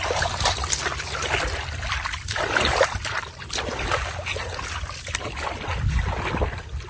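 Bare feet and hands splashing and sloshing through shallow muddy water in a rice-field channel, a quick, irregular run of splashes with no let-up.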